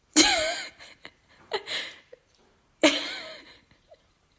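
Two short, wavering vocal cries about two and a half seconds apart, with a few faint taps between them.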